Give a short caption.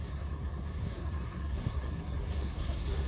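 Two-section 2TE10MK diesel locomotive running light.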